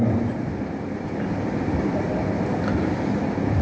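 Steady low background rumble with a faint hiss under a pause in speech, the end of a man's word trailing off at the very start.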